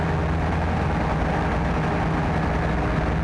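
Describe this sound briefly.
Sherp ATV's Kubota diesel engine running steadily under load, heard from inside the cab as it wades through a muddy pond.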